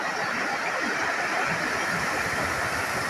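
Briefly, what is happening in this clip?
Sea surf breaking on a pebble beach, rising and falling in slow surges as each wave comes in and washes back.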